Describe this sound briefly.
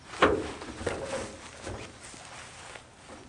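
Scattered knocks and clunks of car body panels being handled.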